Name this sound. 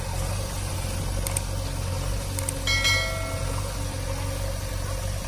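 diesel engine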